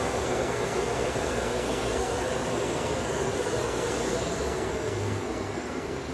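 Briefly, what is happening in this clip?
Automatic car wash dryer blowers running with a steady loud rush of air.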